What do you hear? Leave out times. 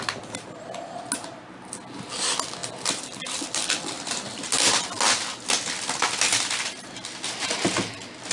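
Plastic shrink-wrap crinkling and tearing as it is stripped off a cardboard box.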